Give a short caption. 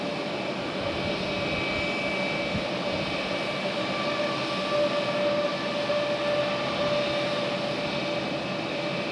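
Jet airliner engines running.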